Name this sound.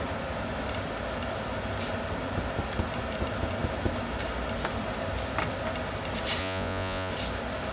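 eraser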